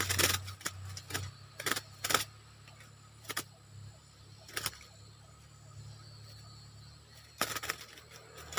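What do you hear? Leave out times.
Two bulbuls scuffling in a wire trap cage, wings flapping and feet scrabbling so the cage wire rattles and clicks in bursts.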